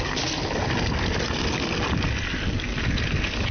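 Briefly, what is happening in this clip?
Electric mountain bike riding rocky dirt singletrack: tyres crunching over gravel and stones, with a steady run of small knocks and rattles from the bike over the bumps.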